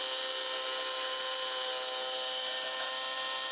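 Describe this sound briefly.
Align T-Rex 700 nitro RC helicopter's engine and rotors running: a steady, high-pitched whine.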